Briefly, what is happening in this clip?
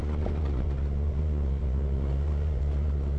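Honda Activa scooter ridden up a steep hill road, its engine running steadily under load with a heavy low rumble throughout.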